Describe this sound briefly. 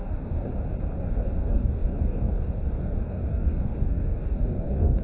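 Thousands of burning safety matches in a large blaze.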